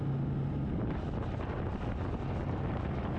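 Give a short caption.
Gatoma 200 motorcycle engine running at a steady cruise with an even low hum, under steady wind rush on the microphone.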